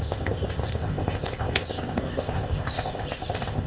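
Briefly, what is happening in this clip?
Snails cooking in a pot over a wood fire, a dense crackling and bubbling.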